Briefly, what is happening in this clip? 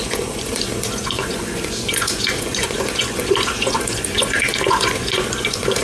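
A thin stream of water from a kitchen faucet trickling into a stainless-steel sink.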